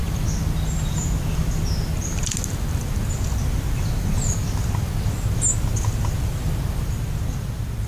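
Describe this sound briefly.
Outdoor pond ambience.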